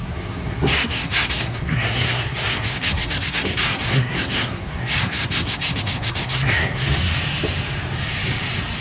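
Cloth towel rubbing and wiping the face of a new brake rotor in quick, repeated rasping strokes, cleaning it before it goes into service.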